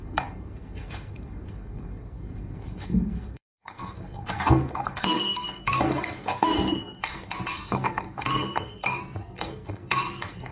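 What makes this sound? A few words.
knife chopping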